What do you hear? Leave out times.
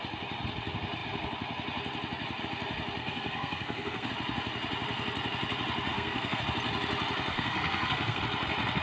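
Single-cylinder diesel engine of a two-wheel power tiller running steadily under load as it churns through a flooded rice paddy.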